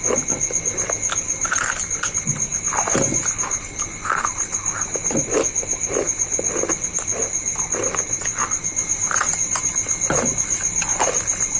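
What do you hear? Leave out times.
Mouth crunching and chewing pieces of a baked clay diya (terracotta oil lamp) coated in paste.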